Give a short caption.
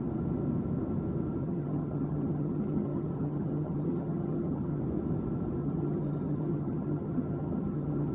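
Steady cabin noise of a Boeing 737-700 in flight on approach: a constant rush of airflow and its CFM56 turbofan engines, with a thin steady high tone over it.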